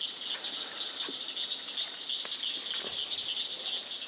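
Steady, high-pitched nighttime chorus of calling frogs and insects around a pond, with a few faint clicks from hands working along a trot line in a boat.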